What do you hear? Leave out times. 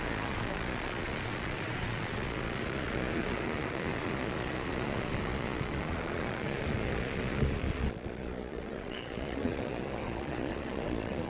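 Steady background hiss and hum with faint, indistinct voices.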